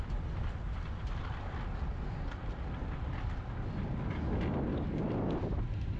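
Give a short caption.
Wind rushing over the microphone of a road bike ridden at speed, with a steady low road rumble.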